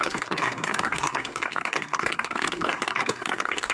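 A small group of people applauding, a dense, steady patter of hand claps, with faint voices underneath.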